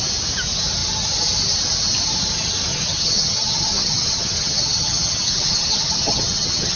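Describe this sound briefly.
Steady, even high-pitched drone of a forest insect chorus. A faint low rumble sits under it.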